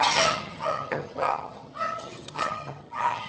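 Dogs barking in play: a string of short barks, about two a second.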